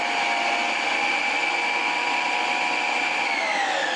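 Preethi Zodiac mixer-grinder's motor running with a steady whine, driving the slicing disc through onion fed down the feed tube. About three and a half seconds in, the whine falls in pitch as the motor winds down.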